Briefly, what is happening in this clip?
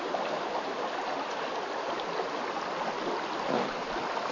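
Shallow, rocky pocket-water stream running over stones and through riffles: a steady rush of moving water.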